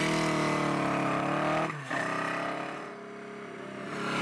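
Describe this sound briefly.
Motorcycle engine running in several edited takes: a low steady idle.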